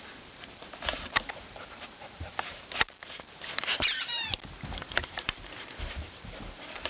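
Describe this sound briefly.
Australian Shepherd puppy scuffling and tapping at a squeaker toy football.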